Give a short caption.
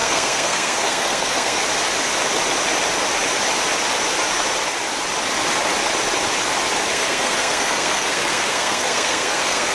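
Steady rushing of water pouring over waterfalls and through rapids, an even unbroken roar of white water.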